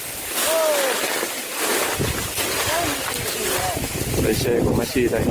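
Wind buffeting the microphone in an open field, with people's voices calling out now and then. The voices get louder and closer about four seconds in.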